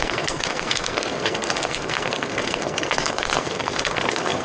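Wood fire burning in a fireplace, crackling: irregular sharp pops and snaps, several a second, over a soft hiss of the flames.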